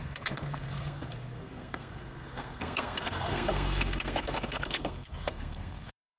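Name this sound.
impact wrench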